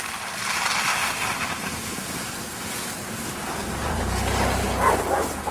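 Mitsubishi Outlander SUV driving through loose snow and passing close by: engine running under throttle with tyres churning the snow, and wind on the microphone. The engine hum grows stronger about halfway through.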